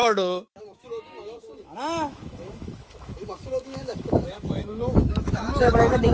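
Men's voices talking in short stretches, over a rough outdoor noise; from about five seconds in, wind buffets the microphone with a low rumble.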